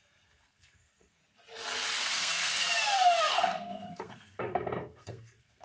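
Corded electric hand drill boring into the wooden frame for about two seconds, its whine falling in pitch as it slows and stops. A few knocks and a sharp click follow.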